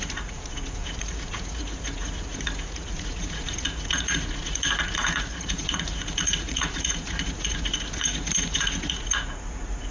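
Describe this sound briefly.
Socket and extension bar working the barrel retaining bolt out of a Kawasaki KLR 650 engine.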